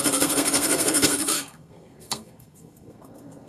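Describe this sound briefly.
Rusty steel blade of an old meat axe being scrubbed by hand with an abrasive tool, rapid rubbing strokes scraping off the rust.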